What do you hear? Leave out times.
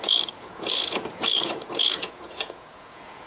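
Socket ratchet wrench with a 13 mm socket loosening the lower mounting bolt of a Vespa GTS300's rear shock absorber.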